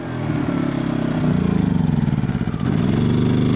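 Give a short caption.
Predator 2000 inverter generator's small single-cylinder four-stroke engine on a cold start: a few short knocks.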